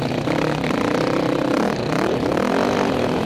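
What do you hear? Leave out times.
Dirt bike engine on a motocross track, revving up and falling back again and again as the rider works the throttle and gears, with rushing wind noise on the microphone.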